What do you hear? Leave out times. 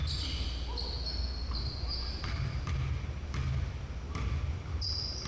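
Basketballs bouncing on a hardwood gym floor, repeated irregular thuds through the whole stretch, with short high sneaker squeaks on the court, echoing in a large gymnasium.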